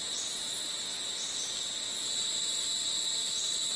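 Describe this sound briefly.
Rainforest insect chorus.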